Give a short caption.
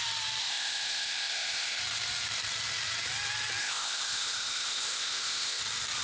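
A cordless angle grinder fitted with a chainsaw bar and chain runs and cuts through wood, its pitch wavering as the chain bites.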